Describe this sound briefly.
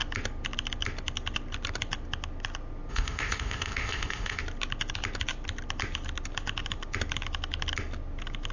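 Continuous, irregular typing on an NK65 EE mechanical keyboard with an aluminium plate, C3 Equalz Dragonfruit linear switches and GMK keycaps. The keystrokes come quick and uneven.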